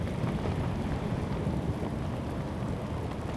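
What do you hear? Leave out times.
Heavy rain in gusting wind.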